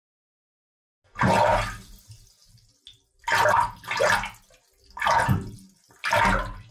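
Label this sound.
splash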